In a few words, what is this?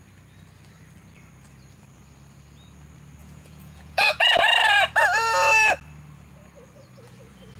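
rooster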